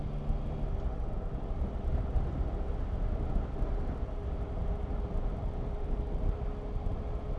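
Yamaha Tracer 9 GT motorcycle under way, its three-cylinder engine at steady speed under heavy wind rumble on the camera microphone, with road noise. A steady engine tone holds from about three and a half seconds in.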